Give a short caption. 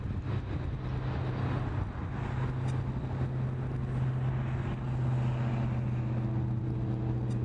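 Boeing 747-400's four GE CF6-80C2B1F turbofan engines at approach power.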